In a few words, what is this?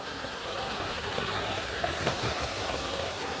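stream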